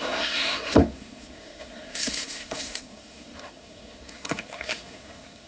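Handling sounds at a craft table: a rustle, then a single sharp knock about half a second in, another short rustle, and a few light clicks and taps near the end as craft supplies are moved and picked up.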